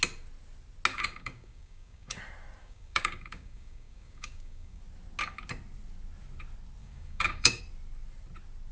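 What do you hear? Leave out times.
Hand ratchet and socket clicking as the scooter's variator nut is snugged down by hand.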